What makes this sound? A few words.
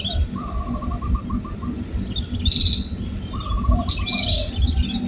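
bird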